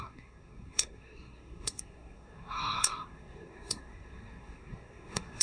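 Several faint, sharp clicks of a computer mouse, spaced irregularly, some close together in pairs, with a soft short breathy noise about three seconds in.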